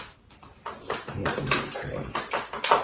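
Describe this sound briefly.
A snack chip bag being torn open and handled, its plastic packaging crinkling and crackling in irregular bursts.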